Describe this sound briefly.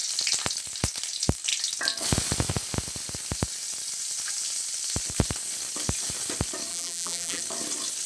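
Small onions (shallots) frying in hot oil in an aluminium kadai.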